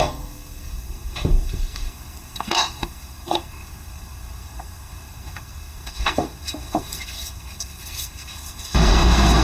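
Sparse light clicks and taps of metal fittings and parts being handled and removed from a steel compressor tank, with one sharp click about two and a half seconds in. Near the end a steady low hum with hiss starts abruptly.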